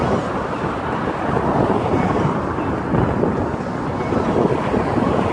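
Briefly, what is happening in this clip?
Wind buffeting the microphone in a steady, fluttering rush, over the noise of passing road traffic.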